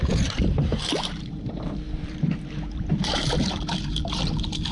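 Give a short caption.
A hooked jack splashing and thrashing at the surface beside a fibreglass skiff, in irregular bursts.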